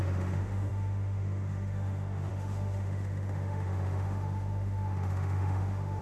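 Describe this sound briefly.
Cormidi C1500 mini skid steer's engine running steadily under throttle with a faint whine above it, dipping briefly a few times as the tracked loader is maneuvered and its grapple worked.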